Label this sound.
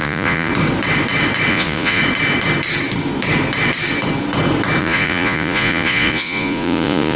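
hammer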